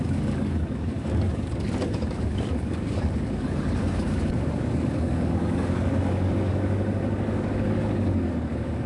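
Motorcycle engine running steadily under way, with wind rumble on the microphone.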